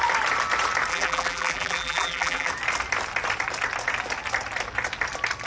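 Crowd in the stadium stands applauding, with a couple of rising-and-falling whistles; the clapping slowly dies away toward the end.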